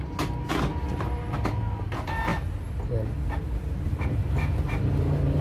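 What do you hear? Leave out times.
Canon MP237 inkjet printer printing, its motors running steadily.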